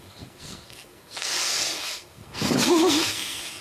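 A person's breathy exhale, then, about two and a half seconds in, a short moan whose pitch quavers up and down.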